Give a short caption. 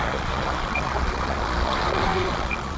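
Wind buffeting the microphone while a radio-controlled model airplane flies overhead.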